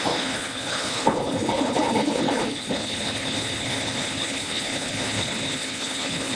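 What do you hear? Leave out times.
Makino A71 horizontal machining center running with a steady hum and a high-pitched whine while its automatic pallet changer swaps and indexes the 20-inch pallets.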